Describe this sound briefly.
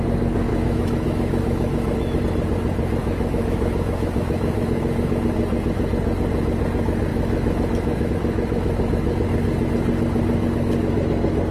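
Fishing boat's engine running steadily, a continuous low drone with an even rhythmic beat.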